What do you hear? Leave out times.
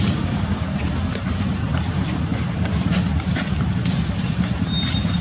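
A steady low rumble under indistinct background voices, with a few sharp clicks scattered through it.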